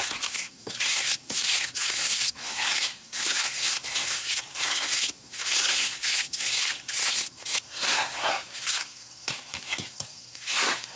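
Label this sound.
crunching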